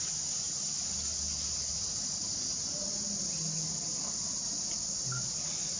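Steady high-pitched chorus of insects droning without a break, with one short low thump about five seconds in.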